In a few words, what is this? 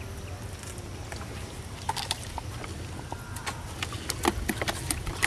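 handling noise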